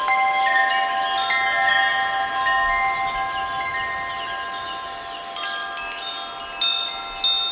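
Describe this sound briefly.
Wind chimes ringing: metal chimes struck at irregular moments, each note ringing on so that several pitches overlap.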